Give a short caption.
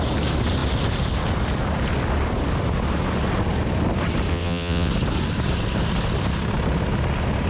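Go-kart engine running hard through a practice lap, heard from on board; its note drifts up and down a little over a loud steady roar of engine and air noise.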